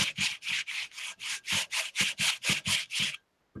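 Sandpaper on a wooden sanding stick rubbed quickly back and forth along the edge of a sheet of wood veneer, about six strokes a second, jointing the edge straight and smooth. The strokes stop about three and a half seconds in.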